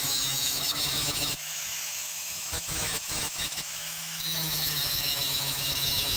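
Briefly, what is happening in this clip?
Angle grinder with a thin cutting disc cutting into a rusty steel axe head: a steady motor hum under a harsh grinding hiss.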